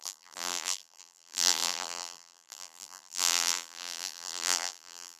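Dry leaves crunching and rustling underfoot as someone scrambles up a rock slope, in irregular bursts about a second apart.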